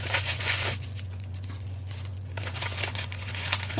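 Thin plastic card sleeves crinkling and rustling as they are handled, busiest in the first second and again in the last second and a half, over a low steady hum.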